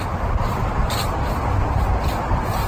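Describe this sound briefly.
Outdoor ambience dominated by a steady low rumble of wind on the microphone, with light rustling and footsteps through grass and fallen leaves as the filmer walks.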